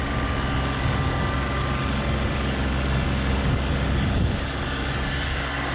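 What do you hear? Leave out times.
John Deere 3038E compact tractor's diesel engine running steadily while the front loader bucket works at a tree stump, digging into the dirt and roots.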